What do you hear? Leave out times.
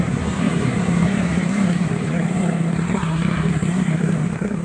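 Motorcycles and cars passing on a wet road.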